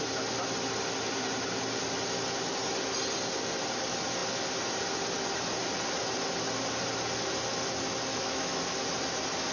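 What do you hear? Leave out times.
Vertical machining center milling a 45° bevel into a 12 mm SS400 mild-steel disc with a 50 mm cutter at 1000 rpm: a steady machine hum with continuous cutting noise and a high whine.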